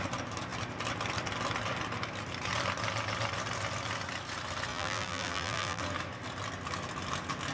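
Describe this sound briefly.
Drag-racing car's engine held at high revs through a burnout, its pitch climbing.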